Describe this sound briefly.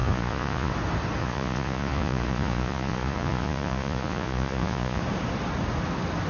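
A patrol car's engine idling close by.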